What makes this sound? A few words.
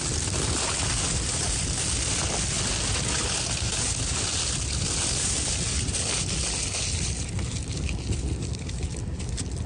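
aluminium foil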